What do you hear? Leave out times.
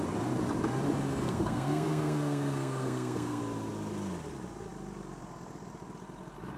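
Kawasaki ZX10R's inline-four engine under way.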